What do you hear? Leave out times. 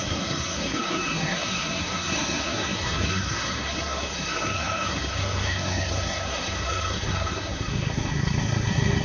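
A jet airliner's engines whining on the apron, several steady high tones over a low rumble.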